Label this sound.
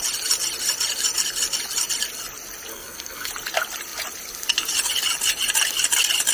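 scrubbing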